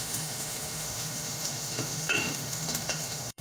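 Chopped onions sizzling as they fry in hot oil in an aluminium pot, stirred with a wooden spatula for a dal tempering. There is one louder click about two seconds in, and a very short break in the sound near the end.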